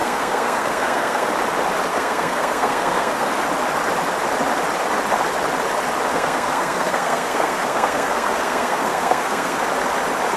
Près du nant du Forezan une petite rivière au calme près de la ferme du Forezan à Cognin.
France métropolitaine, France, 29 July 2021